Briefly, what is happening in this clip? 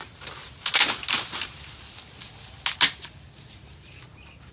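Dry sticks snapping and cracking as they are broken for firewood.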